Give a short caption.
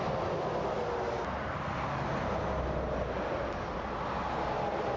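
Heavy articulated lorries passing one after another at motorway speed, with a steady rush of tyre and engine noise.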